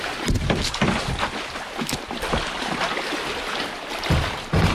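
A small boat knocking and scraping against an undercut rock bank as the current pins it there, with branches brushing past and water rushing. There are several heavy thuds about half a second in and again near the end.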